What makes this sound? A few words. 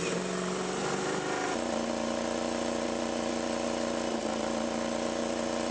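motorcycle engine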